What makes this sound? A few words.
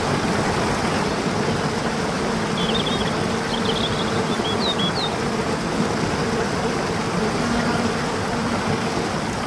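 birds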